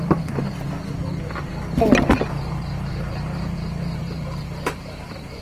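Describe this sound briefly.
Bamboo tubes and a tray knocking on a wooden table as they are handled.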